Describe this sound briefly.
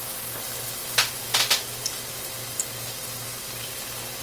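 Pancake batter sizzling steadily in hot oil in a nonstick frying pan.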